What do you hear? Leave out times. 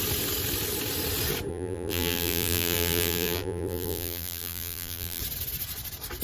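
Hands rubbing and handling the surface of a glued-up wooden bowl blank on a stopped lathe. Long spells of hissing, rustling rubbing are broken by short pauses.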